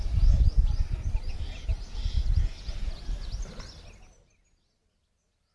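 Wind buffeting the microphone as an irregular low rumble, with birds chirping high over it; everything cuts off about four seconds in.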